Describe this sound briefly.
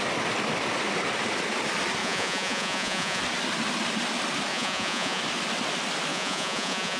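Small forest waterfall spilling down stepped rock ledges into a shallow pool.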